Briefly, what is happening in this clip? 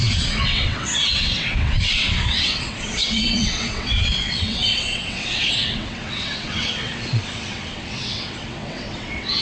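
A large flock of small birds perched in roof trusses, chirping and twittering over one another in a continuous chatter.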